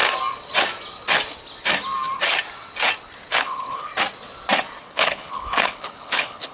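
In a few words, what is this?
striking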